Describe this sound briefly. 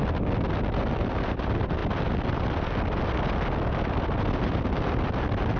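Steady wind rushing over the microphone of a bass boat running at speed, with the boat's engine and water noise underneath.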